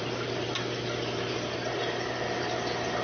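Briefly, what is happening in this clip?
Reef aquarium's water pump running with a steady hum, over the even sound of circulating water, with a few faint ticks.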